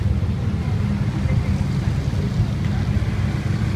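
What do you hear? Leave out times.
Steady low engine rumble of street traffic, with faint voices in the background.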